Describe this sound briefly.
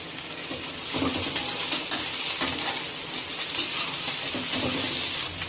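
Sliced vegetables (cabbage, capsicum, carrot, onion) sizzling in hot oil in a kadhai over a high gas flame, with a steady hiss. A metal spatula stirs and scrapes against the pan in short, irregular strokes throughout.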